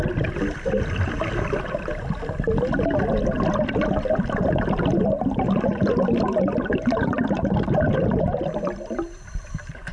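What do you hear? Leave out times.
Scuba divers breathing underwater through their regulators.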